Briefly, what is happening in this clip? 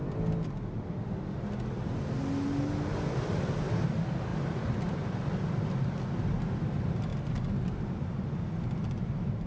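Porsche Panamera S's 4.8-litre V8 and road noise heard from inside the cabin while driving.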